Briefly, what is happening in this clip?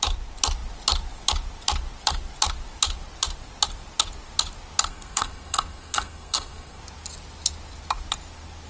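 Wooden baton striking the spine of a Condor Bushlore bushcraft knife, driving the blade down through a log to split it (batoning).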